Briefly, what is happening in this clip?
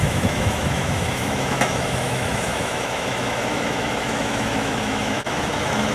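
Heavy diesel truck-and-trailer units driving past and pulling away.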